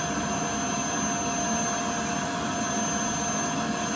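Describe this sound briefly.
Bagless cyclonic canister vacuum cleaner running steadily: an even rush of air with a steady high whine.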